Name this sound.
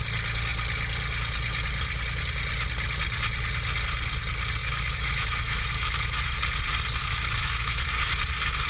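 aircraft engine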